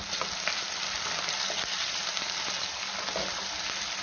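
Diced onions and capsicum sizzling in hot oil in a wok, stirred with a wooden spatula that scrapes and taps the pan. There is a sharp tap right at the start and a few lighter taps in the first second.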